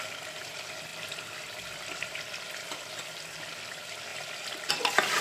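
Mutton trotters frying in oil in an aluminium pressure cooker with a steady, gentle sizzle. About four and a half seconds in, a spoon starts stirring and scraping through the pot, and the sound gets louder with clinks against the cooker.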